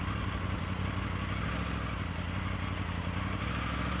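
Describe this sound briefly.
Triumph Tiger 900 Rally Pro's 888 cc inline-triple engine running steadily at low revs while riding.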